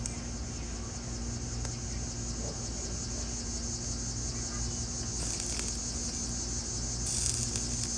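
Steady high-pitched chorus of insects chirring, growing louder near the end, over a faint low steady hum.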